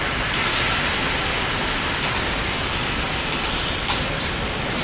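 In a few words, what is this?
computer mouse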